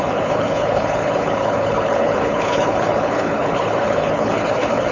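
Diesel engines of a JCB 3DX backhoe loader and a John Deere tractor running steadily together, with no change in pitch or level.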